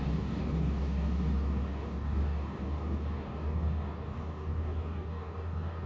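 VR Class Dm7 diesel railbus running away from the listener: a steady low engine drone that slowly fades as the train draws off.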